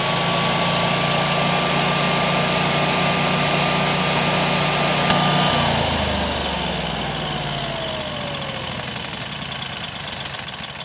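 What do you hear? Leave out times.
Generac standby generator's V-twin engine running steadily in manual mode to warm the oil, with a whine above the engine note.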